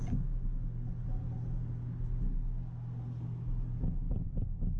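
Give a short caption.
A steady, loud low hum runs throughout. Over it come faint scratchy rubbing sounds of a tissue wiping the laptop's board with alcohol.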